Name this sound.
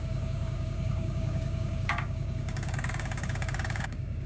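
engine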